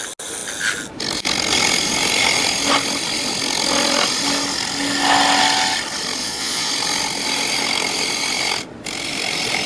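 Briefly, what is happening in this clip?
A gouge cutting the inside wall of a segmented wooden bowl blank spinning on a wood lathe: a steady hissing scrape of shavings being cut, with steady tones underneath.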